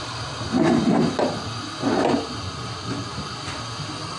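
A few short knocks and clicks of kitchen handling, the sharpest about two seconds in, over a steady hiss.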